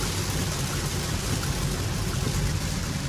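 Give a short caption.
Cabin noise inside a Hyundai Ioniq 5 electric car driving on a wet road in heavy rain: a steady rumble and hiss of tyres and rain, with no engine.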